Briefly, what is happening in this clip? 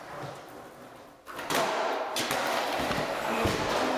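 Breakdancer's sneakers, hands and body knocking and thumping on a bare concrete floor during floor moves, with two long stretches of loud scraping as he slides and spins on the concrete.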